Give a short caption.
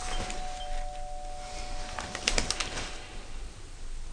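Two-tone doorbell chime.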